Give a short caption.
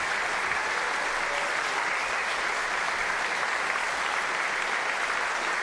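Theatre audience applauding steadily, a dense, sustained clapping at a curtain call.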